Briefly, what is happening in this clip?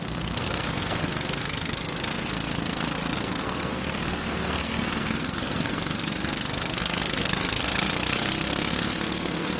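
Several riding lawn mower engines running together, rising and falling as the mowers push against each other in the mud.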